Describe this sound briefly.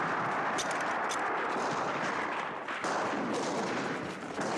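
Battle noise from a film soundtrack.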